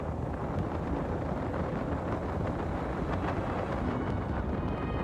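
Steady wind rushing over the microphone, mixed with the engine and road noise of a Honda sport motorcycle riding along.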